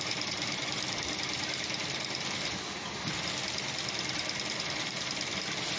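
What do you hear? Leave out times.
Industrial sewing machine running steadily at sewing speed, stitching webbing fed through a single-fold piping folder onto fabric.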